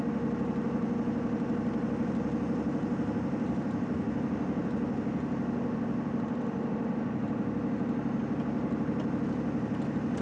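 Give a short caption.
Cabin sound of an MCI D4500CL coach cruising at highway speed: a steady drone from its Cummins ISM inline-six diesel with its Allison automatic gearbox, over tyre and road noise.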